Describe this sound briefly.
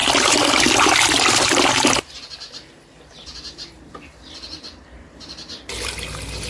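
Water running from a garden tap into a plastic basin and splashing over rice being washed by hand; it is loud and steady.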